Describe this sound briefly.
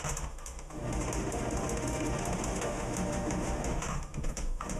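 Sewing machine running at speed, stitching a long seam through the rolled-up layers of a parafoil kite: a steady hum with a fast, even patter of stitches.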